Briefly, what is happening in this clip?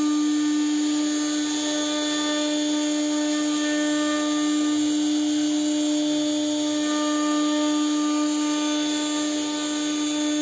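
1325 CNC router spindle running steadily with a constant whine as its bit mills a relief pattern into a wooden door panel, with the noise of the cutting under it.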